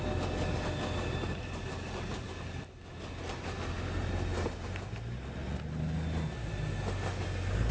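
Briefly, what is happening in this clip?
CSX freight train's tank cars rolling past over a grade crossing, a dense steady rumble of wheels on rail.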